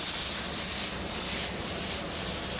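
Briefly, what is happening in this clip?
Fresh diced tomatoes sizzling and hissing in a hot skillet of olive oil and garlic, the sizzle slowly dying down as the pan cools. A few light knocks are heard along the way.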